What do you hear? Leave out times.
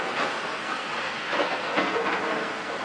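Demolition excavators working on steel and concrete.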